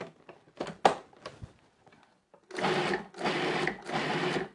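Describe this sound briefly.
Food processor with an S-blade pulsing a chunky veggie-burger mixture.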